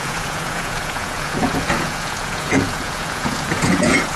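Tomato sauce simmering and sizzling in a nonstick frying pan as a steady crackling hiss, with a few short knocks about two and a half and three and a half seconds in.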